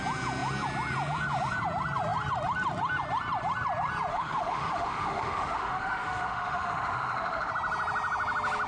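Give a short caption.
Several emergency-vehicle sirens wailing together, their pitches rising and falling out of step.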